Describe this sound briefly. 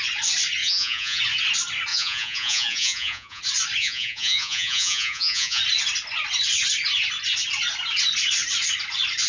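A flock of budgerigars chattering together: many short, overlapping warbling calls and chirps, with no pause, at an even loudness.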